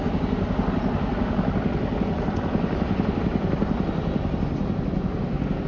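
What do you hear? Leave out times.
Helicopter formation of a CH-47 Chinook tandem-rotor helicopter and two AH-64 Apache attack helicopters flying past overhead, their rotors beating steadily and loudly.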